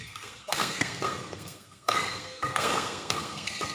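Badminton doubles rally: rackets strike the shuttlecock about once a second, each hit sharp and echoing in the large hall, with sneakers squeaking and feet thumping on the court mat between shots.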